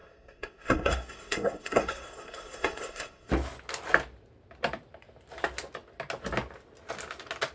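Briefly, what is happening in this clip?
Plastic computer keyboard parts being handled during disassembly: irregular clicks, taps and rattles of the plastic case, frame and rubber dome sheet.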